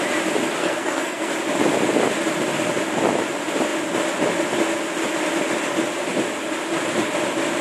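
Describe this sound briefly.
Steady rush of churned water and wind from a pilot boat running alongside a moving ship, under a constant engine drone with no let-up.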